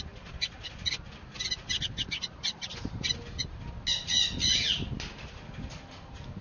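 Small caged parrots chirping and squawking in many short calls, busiest about four seconds in, while wire cutters snip at the welded cage mesh.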